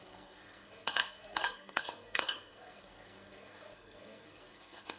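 A steel dish clinks against a bowl four times, about half a second apart, as fried potato slices and onions are tipped into beaten egg; a couple of fainter clinks come near the end.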